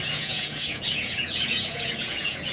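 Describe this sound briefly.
Budgerigars chattering: a dense, continuous stream of rapid high chirps and warbles.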